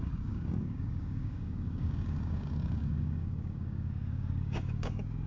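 V-twin cruiser motorcycle engine running at a steady speed, heard from the bike being ridden, with a few short clicks about four and a half seconds in.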